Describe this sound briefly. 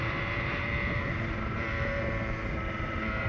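Yamaha RX-King's 135 cc two-stroke single-cylinder engine running under way, heard from the rider's seat with wind noise.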